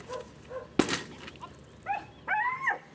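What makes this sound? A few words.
dog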